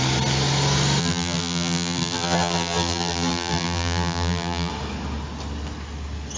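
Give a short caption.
Nissan Civilian bus engine running as the bus drives away on a brake test after a rear brake job.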